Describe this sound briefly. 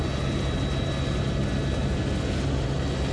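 Helicopter in flight, heard from inside the cabin: steady, loud rotor and engine noise with a deep rumble.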